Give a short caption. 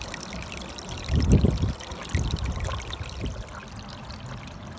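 Small waterfall in a wine-barrel pond spilling over a spillway lip into the water, a steady trickling splash.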